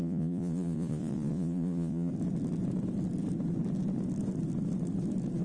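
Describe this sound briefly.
Passenger jet engines at takeoff thrust, heard inside the cabin during the takeoff roll: a loud, steady low rumble that holds unchanged throughout.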